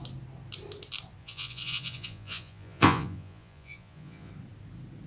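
Small handling sounds of paper-craft work: a run of crackly rustles and clicks for about three seconds as the quilled paper flower and craft pieces are handled, then one sharp knock about three seconds in.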